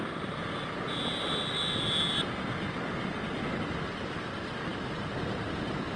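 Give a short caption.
Steady rushing wind and road noise on the microphone of a moving motorcycle.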